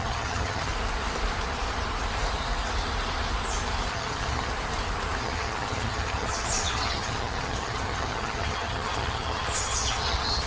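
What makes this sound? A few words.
rain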